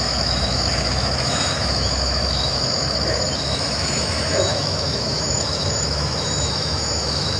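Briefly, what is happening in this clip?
Field insect chorus: a steady, high-pitched trilling that runs without a break.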